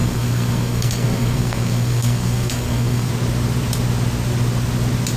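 About five single computer mouse clicks, spaced out, over a steady low electrical hum.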